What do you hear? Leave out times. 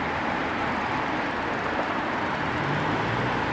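Steady wind and road noise from a bicycle being ridden on asphalt, heard through a handlebar-mounted camera.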